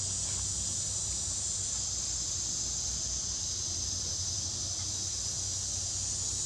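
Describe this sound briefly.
Steady, high-pitched drone of a forest insect chorus, with a low rumble underneath.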